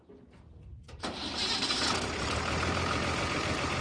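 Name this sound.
tractor engine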